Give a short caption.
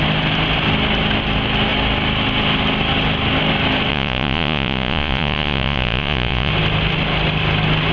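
Homemade bawad113 mud motor (swamp outboard) running steadily under way.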